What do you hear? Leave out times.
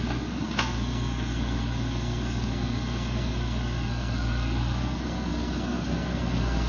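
SANY SY55C mini excavator's diesel engine running steadily as the machine works and tracks across muddy ground, with a few sharp metallic clicks now and then.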